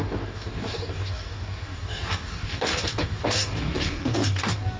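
Air rifles being handled on a glass shop counter: several sharp knocks and clatters over a steady low rumble. There is a short tone about two seconds in.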